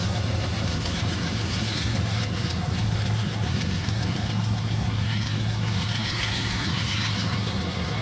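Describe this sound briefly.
Canadian Pacific diesel freight locomotive running as it passes and pulls away, a steady low engine drone over rail noise.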